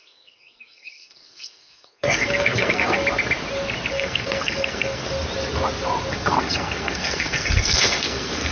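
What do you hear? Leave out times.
Bush ambience with birds calling while an African elephant walks past almost without a sound.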